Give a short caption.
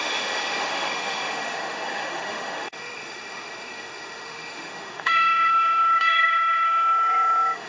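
A Tide light-rail car (a Siemens S70 tram) running on street track, its rolling noise swelling as it approaches.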